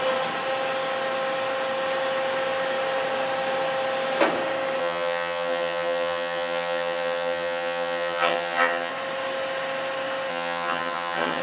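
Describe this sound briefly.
The 60-tool chain magazine of a Daewoo ACE-H100 horizontal machining center running. It makes a steady mechanical whine.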